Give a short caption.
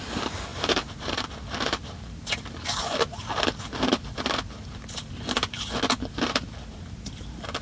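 Close-up crunching of packed crushed ice being bitten and chewed, in irregular clusters of crisp cracks, along with crumbling as fingers break pieces off the ice blocks.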